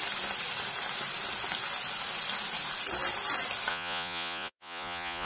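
Rice-flour chekkalu deep-frying in hot oil in a steel kadai, sizzling steadily, with a few light clicks of a steel spatula against the pan about three seconds in. The sizzle cuts out for an instant just before five seconds in.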